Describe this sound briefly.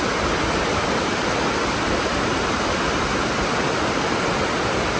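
Steady rain falling, an even hiss.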